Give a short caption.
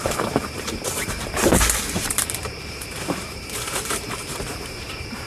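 A stiff panel being handled inside a car's cargo area: rustling and bumping.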